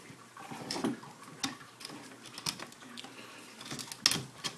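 A few scattered sharp clicks and light knocks, handling noise as the handheld camera is moved and a hand reaches toward the coil setup.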